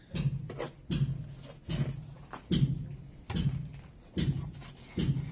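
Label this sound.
plastering trowel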